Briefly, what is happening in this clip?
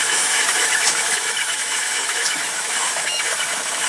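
MakerBot desktop 3D printer running a print: the stepper motors whir in shifting pitches as the print head and build plate move, over a steady fan hiss.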